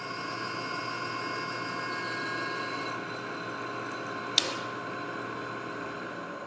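Precision Matthews PM-949TV milling machine running with a steady whine from its spindle drive while holes are machined in a steel workpiece. One sharp click about four and a half seconds in.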